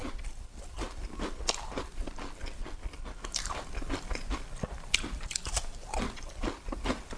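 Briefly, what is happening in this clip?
Close-miked biting, crunching and chewing of crisp black-sesame toasted bread slices dipped in milk: a steady run of crackly crunches.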